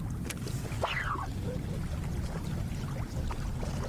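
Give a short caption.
Strong wind buffeting the microphone, a steady low rumble, with small waves lapping at the lakeshore and a few light clicks.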